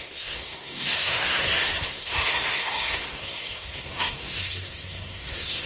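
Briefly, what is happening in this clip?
Water from a garden hose hissing and spattering as potted seeds are watered, with wind rumbling on the microphone.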